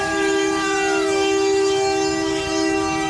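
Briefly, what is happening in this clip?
Semi-truck air horns held in a loud, steady two-note chord.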